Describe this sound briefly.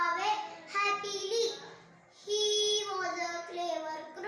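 A young girl's voice telling a story in English.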